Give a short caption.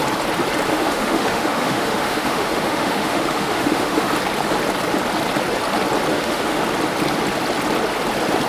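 Creek water trickling and spilling over rocks in a small cascade: a steady, even rush of water.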